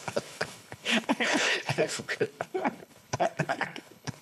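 Two men laughing: a run of breathy chuckles and short bursts of laughter that die down near the end.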